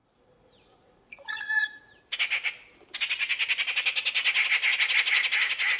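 Rufous treepie calling: a short ringing note about a second in, then a harsh, fast rattling chatter, brief at first and then long and steady from about two and a half seconds in.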